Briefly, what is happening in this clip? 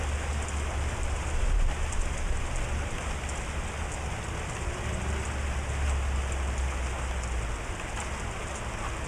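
Steady rain falling, an even hiss with light ticks of drops.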